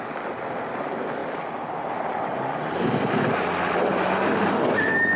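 Steady rushing outdoor noise, with a vehicle engine rising in the middle and fading near the end. A single steady high tone starts about four and a half seconds in.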